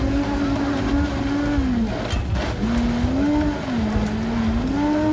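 Countertop blender motor running while blending red fruit, its whine wavering up and down in pitch and dipping twice as the load on the blades changes.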